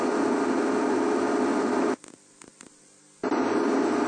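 Steady hum and hiss of static, with no other sound standing out. A little over two seconds in it cuts out to near silence for about a second, with a few faint clicks, then comes back unchanged.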